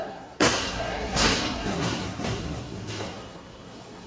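Loaded barbell with rubber bumper plates dropped from overhead onto a rubber gym floor: a loud thud about half a second in, then a second impact as it bounces, and the clatter settles.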